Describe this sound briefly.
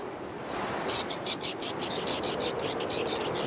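Wind blowing.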